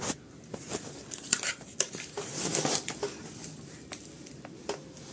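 Hands shifting a large succulent and its potting soil in a plastic tub: irregular rustling and scraping of leaves and soil, with a few sharp clicks, two of them close together about one and a half seconds in.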